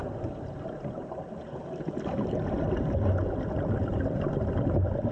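Underwater ambience picked up by a dive camera: a steady water hiss with fine crackling and low rumbles that swell about three and a half seconds in.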